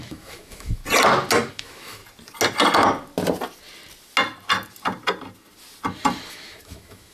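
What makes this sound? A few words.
hammer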